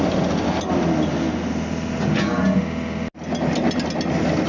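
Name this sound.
diesel engine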